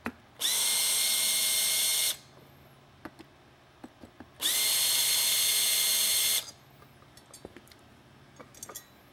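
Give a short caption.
Makita cordless drill/driver backing out four bolts, one after another.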